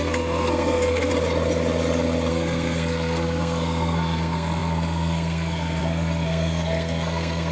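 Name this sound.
combine harvester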